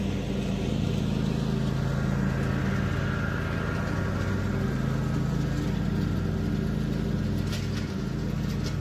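Toro TimeCutter zero-turn mower's engine running steadily as it tows an Agri-Fab plug aerator across the lawn, with a few sharp clicks near the end.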